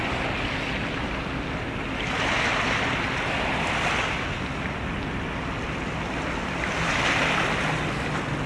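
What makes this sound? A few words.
waves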